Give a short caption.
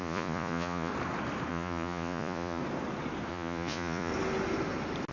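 Steady city street traffic noise, cars running along the road.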